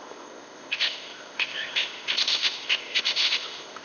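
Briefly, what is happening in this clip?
Wild animals calling in quick bursts of short, high chirps.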